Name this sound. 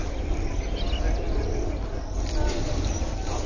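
outdoor ambience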